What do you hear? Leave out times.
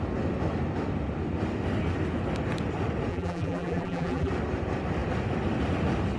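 Running noise of an R188 subway car on the elevated 7 line, heard from inside the car: a steady rumble of wheels on rail.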